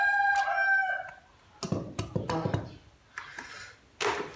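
A rooster crowing once: one long held call of about a second and a half, dropping in pitch at its end. A few light knocks and clicks follow.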